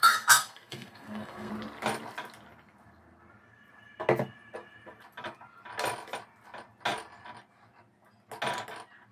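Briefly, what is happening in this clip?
Stainless steel cookware clanking: a steel lid and a ladle knocking against a steel pot, about ten sharp metal clinks spread through, a few ringing briefly.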